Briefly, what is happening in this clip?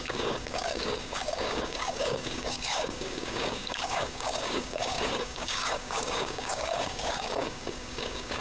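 A person chewing and biting powdery chunk ice: a steady run of irregular crisp crunches.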